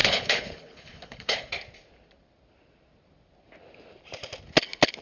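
Rustling of gear and brush as a gun is handled, then a near-quiet moment, then a quick string of sharp pops near the end: shots from a gas airsoft pistol.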